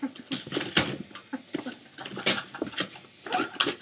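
Boston Terrier clawing and biting at a large cardboard box, an irregular run of scratching, tearing and thumping of the cardboard.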